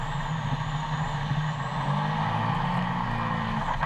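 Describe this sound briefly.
Jet boat's supercharged engine running hard at speed over a steady rush of water, its pitch wavering up and down with the throttle and a thin high whine rising and falling along with it.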